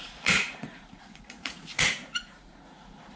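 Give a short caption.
Hoof nippers cutting through a horse's hoof wall: about ten sharp snaps at irregular intervals as the overgrown hoof is trimmed.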